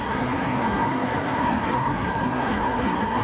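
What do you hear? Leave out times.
Hankyu 8000 series electric train running at speed, heard from inside the car.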